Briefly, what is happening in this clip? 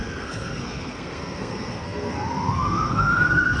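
Emergency vehicle siren, first in a fast yelp.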